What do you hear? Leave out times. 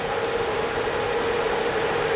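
CFR class 40 (060-EA, 5100 kW) electric locomotive approaching slowly with a steady hum that grows steadily louder as it nears.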